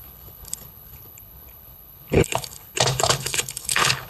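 Hands handling small craft supplies on a desk: a few faint light clicks, then rustling and scraping bursts from about two and a half seconds in, loudest near the end.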